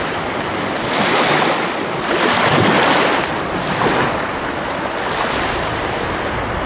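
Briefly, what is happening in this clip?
Ocean waves washing on a shore.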